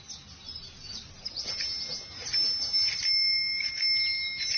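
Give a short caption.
Birds chirping faintly.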